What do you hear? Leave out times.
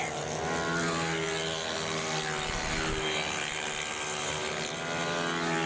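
Racing automatic scooters' engines running at high revs as the bikes take a corner close by, the pitch rising and falling as they pass.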